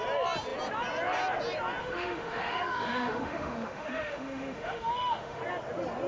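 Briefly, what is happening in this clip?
Several voices at a lacrosse game shouting and calling out over one another, with no clear words, rising and falling in bursts throughout.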